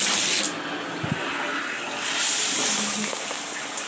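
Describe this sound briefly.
Tub shower running on hot water only.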